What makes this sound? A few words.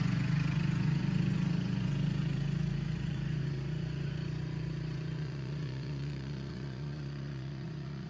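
vehicle engine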